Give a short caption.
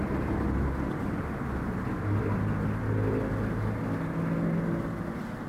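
Low rumble of a motor vehicle engine running.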